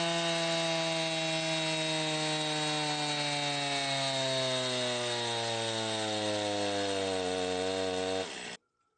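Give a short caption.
Stihl MS 261 C 50cc two-stroke chainsaw running on a dyno.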